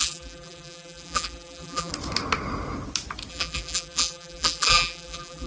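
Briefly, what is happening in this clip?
Small irregular clicks and light scrapes of a lock pick working the pins inside an Assa Ruko cylinder lock.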